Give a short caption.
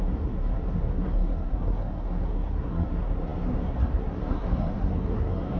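Steady low rumble of a car's road and engine noise, heard inside the cabin while driving.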